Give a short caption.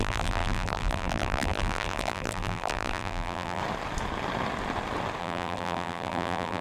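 Heavy rain drumming on an umbrella close overhead, many separate drop hits over a steady downpour.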